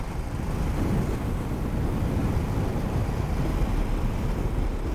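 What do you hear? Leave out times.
Motorcycle riding at highway speed: wind buffeting the microphone over a steady rumble of engine and road noise.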